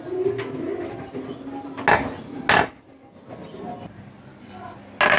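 A flat steel blade set down on a wooden bench with two sharp metallic knocks, the second ringing briefly. Near the end a heap of rusty steel chain drops onto the bench with a loud jangling clatter.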